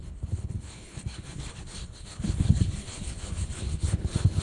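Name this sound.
scraping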